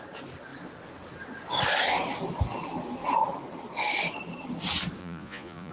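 A man's short, noisy breaths and sniffs close to the microphone, four or five of them over the last four seconds, with a soft knock among the first ones.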